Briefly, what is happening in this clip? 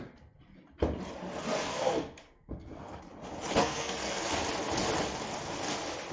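A cardboard box being opened.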